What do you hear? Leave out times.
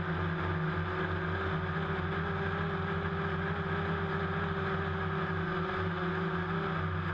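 DJI Phantom quadcopter's four electric motors and propellers whining steadily, heard on board.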